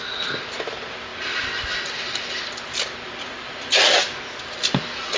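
Tape being peeled off a painted canvas: faint rustling of handling, then one short ripping sound about three and a half seconds in, followed by a light click as the canvas is handled.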